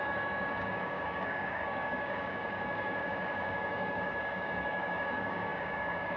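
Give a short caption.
Jori TM807A portable cylinder boring and honing machine running with a steady hum and a high whine.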